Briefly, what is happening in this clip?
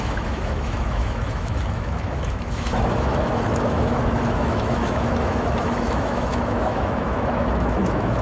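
Wind buffeting the microphone over seawater washing and lapping against shoreline rocks, a steady rushing noise that shifts abruptly in character a few times.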